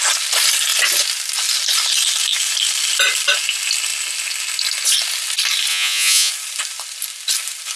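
Vegan scrambled egg and melting cheese sizzling on a nonstick electric griddle, with a fork and then a silicone spatula scraping and stirring across the griddle surface in short strokes. A sharp tap about three seconds in is the loudest sound.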